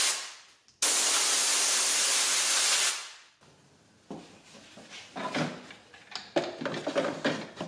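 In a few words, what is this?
air blow gun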